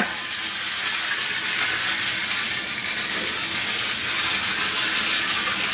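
Vintage Hornby Dublo three-rail model locomotive running around a loop of track, a steady hissing whirr of its motor and wheels on the rails.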